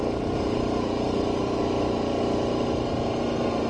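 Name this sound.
ATV engine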